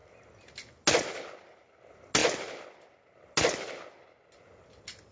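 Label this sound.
rifle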